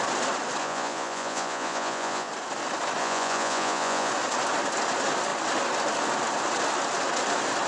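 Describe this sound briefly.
Heavy rain pouring onto a pickup truck's roof and windshield, heard from inside the cab. It is a steady rush that swells and eases in slow waves as the wind gusts.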